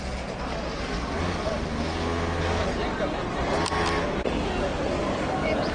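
A motor vehicle's engine running close by, its low hum strongest about one and a half seconds in, with people talking around it and two short knocks a little past the middle.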